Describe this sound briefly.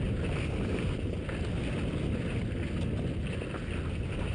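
Skis sliding downhill over wet, slushy snow: a steady rushing hiss over a constant low rumble, with a faint click now and then.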